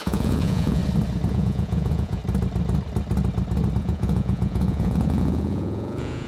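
Motorcycle engine running with a rapid pulsing beat. About five and a half seconds in it drops to a quieter, lower, steady note.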